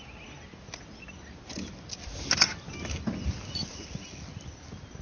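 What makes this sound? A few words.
ambience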